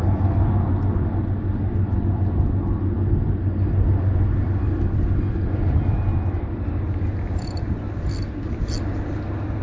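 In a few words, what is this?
engine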